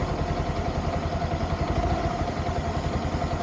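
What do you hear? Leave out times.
Motorcycle engine running while riding at highway speed, over a broad rush of wind and road noise.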